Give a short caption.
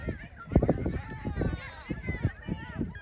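Several voices shouting and calling across a soccer field during play, overlapping and raised.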